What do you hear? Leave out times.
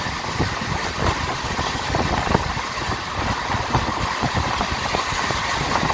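LHB passenger coaches running at speed, heard from inside the coach: a steady rumble and rush of wheels on rail with a continual clatter of knocks from the track.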